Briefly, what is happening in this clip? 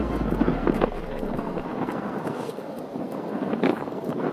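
Wind buffeting the microphone of a camera riding on a moving bicycle, with tyre noise from the paved path and frequent small rattles and knocks from the bike.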